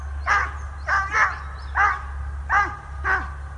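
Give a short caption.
Hound giving tongue on a hare's trail.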